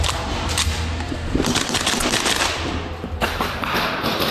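Airsoft gun shots: a couple of single sharp cracks, then a rapid string of about ten shots in roughly a second, about two seconds in.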